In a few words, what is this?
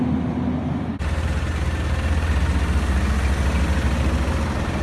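garbage truck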